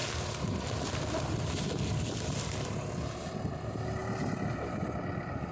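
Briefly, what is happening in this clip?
JCB backhoe loader's diesel engine running steadily at a fairly even pitch.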